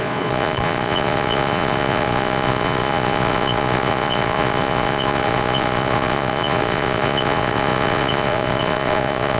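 CNC vertical mill running with a steady machine hum and whine that starts about half a second in, as the spindle lowers a tool toward the tool setter. There is a sharp click just after the hum starts, and faint small chirps every second or so.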